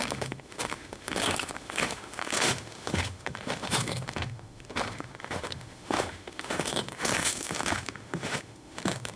Bartlett, CA, USA - Walking on Owens Dry Lake
Metabolic Studio Sonic Division Archives:
Walking on dry salt flat of Owens Dry Lake. Recorded with Zoom H4N